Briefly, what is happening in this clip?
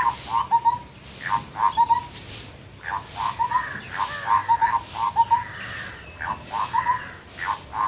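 Small flock of perched birds calling back and forth: runs of short, harsh notes repeated in quick succession, with bouts of several birds calling over each other.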